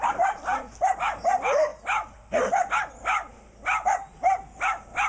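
Dogs barking hard and fast at a chain-link fence, about four barks a second, stopping just before the end: fence fighting with dogs on the other side.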